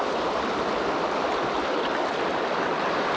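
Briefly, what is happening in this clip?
Shallow river water running over a rocky riffle: a steady, even rush.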